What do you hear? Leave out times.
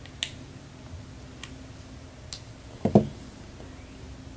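Hands handling small metal parts and pliers on a table: a few light clicks.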